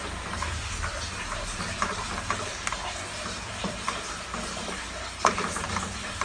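Wooden spoon stirring a simmering pineapple basting sauce in a pan: soft scraping and small light knocks against the pan, with one sharper knock about five and a half seconds in, over a low steady hum.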